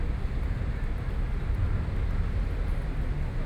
MingShui Park, Taipei City - in the Park
Night park, Traffic Sound
Please turn up the volume a little. Binaural recordings, Sony PCM D100+ Soundman OKM II
Zhongshan District, Taipei City, Taiwan